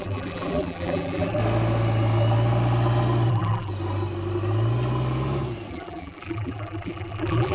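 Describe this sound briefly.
JCB backhoe loader's diesel engine revving up and dropping back again and again as the front bucket scoops and lifts earth.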